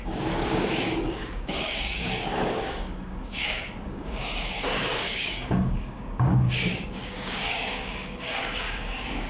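Hands handling a plastic scent diffuser and pulling at the plastic tube on its outlet: irregular rubbing and scraping bursts, with one sharp knock about six seconds in.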